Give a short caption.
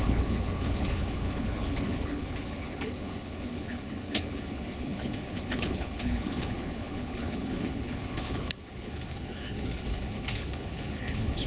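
Steady low engine and road rumble from inside a moving tour coach, with a few sharp knocks and rattles from the cabin. Indistinct voices murmur underneath.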